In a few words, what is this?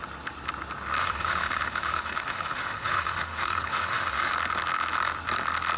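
aircraft engine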